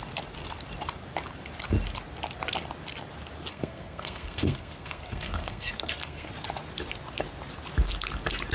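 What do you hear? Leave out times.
A dog eating beef kibble with pieces of sweet potato and bell pepper off a ceramic plate, close to a microphone: irregular crunching and chewing with many sharp clicks and occasional soft low thumps.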